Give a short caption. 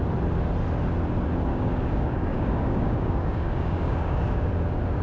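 Motorbike engine running steadily while riding, with road noise and wind on the microphone.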